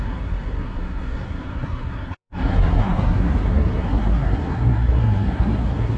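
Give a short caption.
Road traffic: a steady low rumble of motor vehicles, with a few light clicks.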